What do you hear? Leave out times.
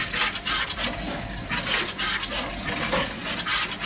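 Juki pick-and-place machine running at full production speed.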